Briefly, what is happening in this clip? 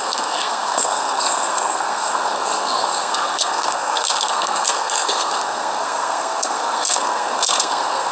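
Small birds, Eurasian tree sparrows, pecking at sunflower seeds on a feeder tray.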